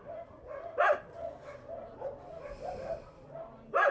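Shelter dogs barking: two loud barks about a second apart, over fainter, continuous barking from other dogs.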